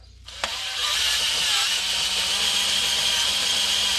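DeWalt cordless drill spinning a step bit through a hole in a chrome-plated steering wheel spoke, boring the hole out wider: a steady, high metal-cutting whine that starts about half a second in.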